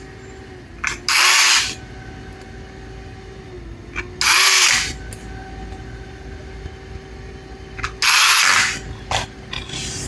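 Cordless electric screwdriver run in three short bursts a few seconds apart, driving screws into an RC truck's plastic chassis. A few light plastic clicks from handling parts near the end.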